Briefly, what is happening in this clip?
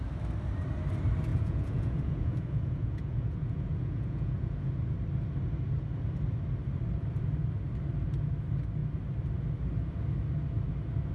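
Cabin sound of an Embraer E175 jet's GE CF34 turbofans spooling up for takeoff.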